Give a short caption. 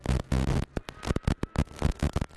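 Rally car engine running hard, heard from inside the cockpit, its note broken up by many sharp, choppy breaks.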